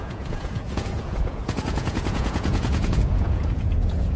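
Battle gunfire: a few scattered single shots, then a rapid machine-gun burst lasting about a second and a half from about one and a half seconds in, over a constant low rumble.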